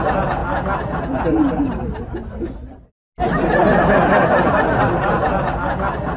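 Canned audience laughter and chatter, a laugh track. It cuts out abruptly for a moment about halfway through, then starts again at full level.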